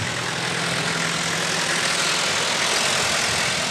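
A van's engine idling steadily with a low, even hum.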